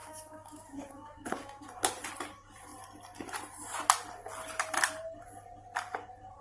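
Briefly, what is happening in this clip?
Clear plastic makeup pouch crinkling and small makeup items clicking against it as it is packed up by hand, in irregular sharp clicks and rustles.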